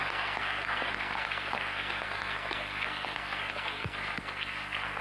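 Audience applauding: many hands clapping at once in a dense, steady spread of claps.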